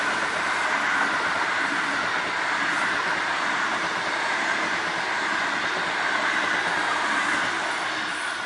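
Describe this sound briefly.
Passenger train of older SBB coaches running past on the rails.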